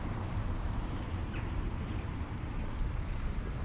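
Wind buffeting the camera microphone outdoors, a low, uneven rumble under faint open-air background.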